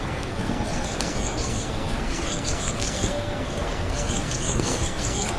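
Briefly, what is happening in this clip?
Birds chirping in short, quick bursts of high notes over a steady outdoor hiss.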